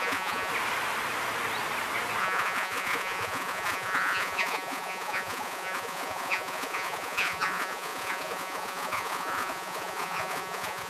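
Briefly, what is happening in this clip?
Birds calling outdoors: short, sharp chirps and calls scattered over a steady background hiss, with lower wavering calls beneath, slowly growing quieter.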